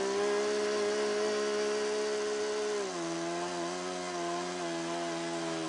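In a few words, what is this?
chainsaw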